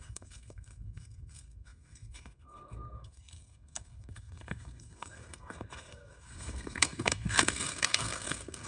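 Paper gravy-mix packet crinkling and rustling as it is shaken and handled, with scattered light clicks; the crackling gets louder and denser in the last couple of seconds.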